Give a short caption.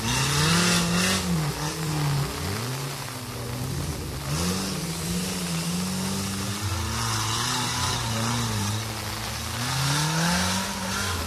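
Modified off-road 4x4's engine revving hard over and over, its pitch rising and falling as it claws up a muddy slope.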